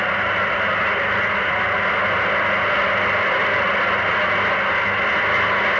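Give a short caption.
Sustained, even applause from a hall full of parliamentary deputies, on an old 1939 recording with a steady mains hum underneath.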